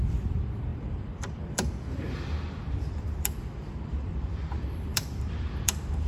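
Rotary selector switches on a Federal Products EAS 2354 dual gauge calibrator clicking through their detent positions as they are turned by hand: about seven sharp, separate clicks at uneven intervals, over a low steady rumble.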